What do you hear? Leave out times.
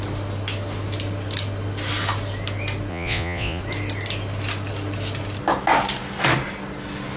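Gloved hands working soft bun dough and baked buns on a parchment-lined baking tray: scattered light taps and clicks over a steady low hum.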